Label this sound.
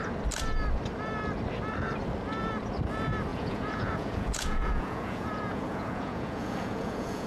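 duck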